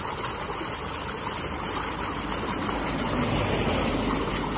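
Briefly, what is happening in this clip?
Steady trickle of flowing river water.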